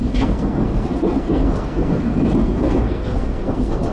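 Shinkansen bullet train running, heard from inside the vestibule between cars: a loud, steady low rumble with scattered short knocks and rattles.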